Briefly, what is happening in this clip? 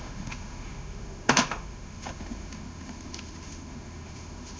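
Scattered clicks, scrapes and rattles of hands working a wall-mounted thermostat and its wiring.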